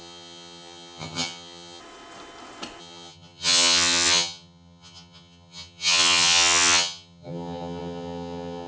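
Cordless power driver run twice in short bursts, each just under a second, driving in the bolts of a front locking hub on a steel wheel hub. Light metal clicks of the parts being fitted come before it, and a steady low hum runs under the second half.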